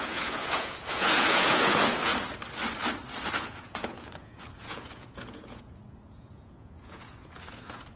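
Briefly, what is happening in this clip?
Ice cubes crunching and clattering under a husky as it rolls and wriggles in a plastic pool full of ice. It comes in several bursts.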